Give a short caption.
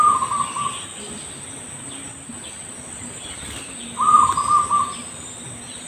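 Zebra dove cooing.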